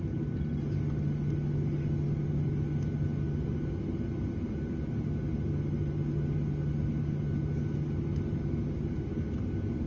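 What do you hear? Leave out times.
Boeing 737-800's CFM56-7B turbofan engines at taxi power, heard inside the cabin over the wing as a steady low hum.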